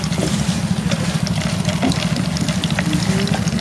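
Coconut milk dribbling and splashing from a hand-squeezed fistful of grated coconut into a plastic colander, with faint scattered drips over a steady low hum.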